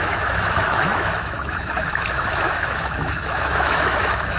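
Water rushing and hissing steadily along a moving sailing yacht's hull, with a low steady hum beneath it.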